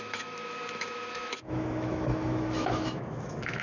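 Wooden spatula stirring and scraping dried anchovies in a dry pan, a dense patter of small clicks over a steady whine. After about a second and a half the sound cuts to a few sharper clicks and taps of the roasted anchovies in a stainless mesh sieve over a bowl.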